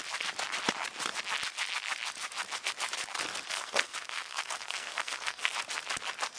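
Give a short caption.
Footsteps crunching through fresh snow and snow-covered brush: a dense, steady crackle.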